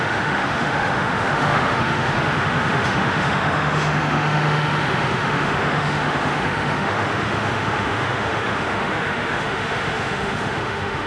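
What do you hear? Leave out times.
Small shunting locomotive working as it propels a carriage slowly into the shed, with a steady engine note.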